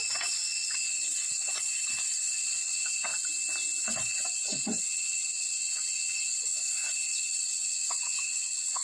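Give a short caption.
Steady high-pitched insect chorus.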